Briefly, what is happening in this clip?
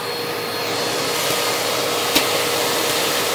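Eureka Maxima vacuum switched on.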